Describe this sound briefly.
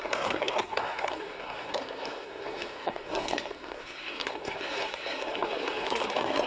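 Footsteps crunching over a needle-strewn forest floor and gear brushing through dry conifer branches, with a few sharp cracks.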